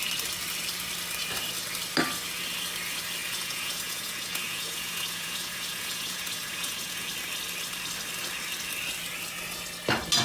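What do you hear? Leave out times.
Pancake batter sizzling softly in an open nonstick frying pan.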